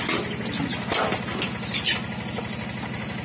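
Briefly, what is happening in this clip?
A few sharp knocks.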